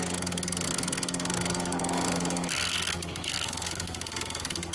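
An engine running steadily with a low, even hum, under a constant hiss.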